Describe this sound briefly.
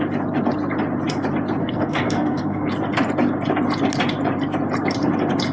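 AEG Lavamat Protex front-loading washing machine on a cold jeans wash, its drum turning and tumbling the wet load: a steady motor hum under the swish of the laundry, with scattered sharp clicks and knocks as the load drops inside the drum.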